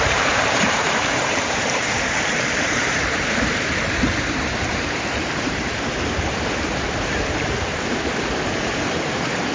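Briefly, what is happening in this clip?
Shallow mountain stream rushing and splashing over stones and boulders in small rapids.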